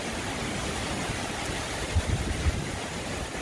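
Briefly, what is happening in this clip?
Tropical-storm wind and heavy rain making a steady hiss, with a few low thumps of gusts buffeting the microphone.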